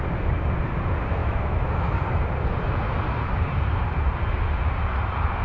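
Jet engines of a taxiing Boeing 747-200 freighter running at low taxi power: a steady noise, heaviest in the low end, that holds level without rising or falling.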